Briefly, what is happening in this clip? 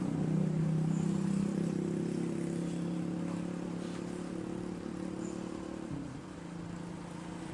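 Jet engines of a Garuda Indonesia Boeing 737 climbing away after takeoff.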